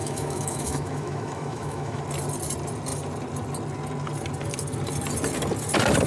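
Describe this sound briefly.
Clattering, knocking and metallic rattling of gear being handled on a fishing boat while a caught crappie is dealt with and the live well hatch is worked.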